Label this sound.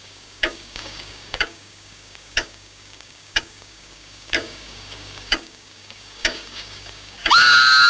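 clock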